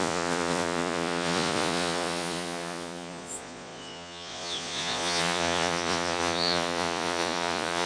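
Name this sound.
ocean waves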